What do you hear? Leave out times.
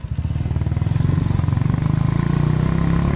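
Vehicle engine running while riding over a cobblestone street.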